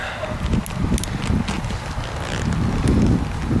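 A few small, sharp metallic clicks about a second in, two of them close together, from a single-action .22 revolver (a Colt Frontier Scout) being handled and loaded, over a low steady rumble.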